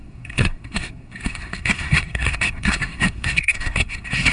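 Irregular knocks, taps and scratchy scrapes on a Laser sailing dinghy's hull and fittings, starting with a sharp knock a little over half a second in.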